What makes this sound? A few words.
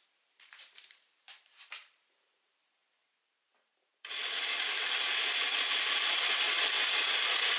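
band saw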